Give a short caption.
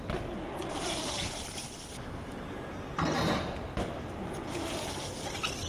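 BMX bike clattering on concrete.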